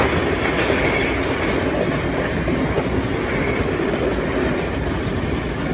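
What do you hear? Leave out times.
Class 101 diesel multiple unit running, heard from on board: a steady low running noise from its underfloor diesel engines and wheels on the rails.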